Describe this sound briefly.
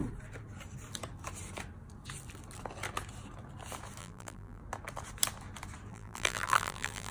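A clear flexible plastic book cover being handled and fitted onto a paperback: crinkling and rustling of the plastic sheet, with scattered sharp clicks and taps as it is pressed and folded against the book and table.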